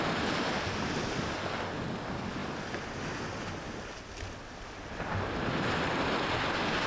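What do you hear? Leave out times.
Sea waves washing onto the shore, a surf sound that swells and ebbs.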